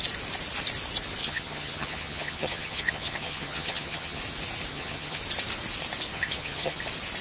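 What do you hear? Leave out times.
Tabby cat lapping water from a stainless steel bowl: a steady run of faint, quick wet clicks from its tongue, the "chat-chat-chat" drinking sound.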